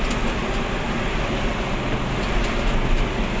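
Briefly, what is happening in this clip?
Logging truck's engine running, heard from inside the cab on a rough dirt road.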